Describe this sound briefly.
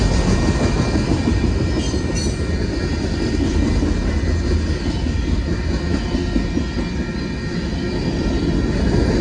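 Freight train of autorack and covered hopper cars rolling past close by.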